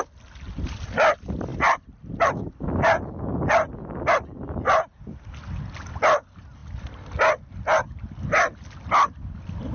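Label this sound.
dog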